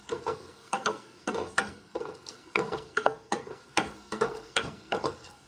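A wooden spoon scrapes and knocks against a stainless-steel pan, about three strokes a second, stirring sliced coconut frying in ghee. A faint sizzle runs underneath.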